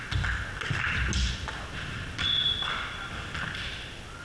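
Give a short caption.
Volleyball rally.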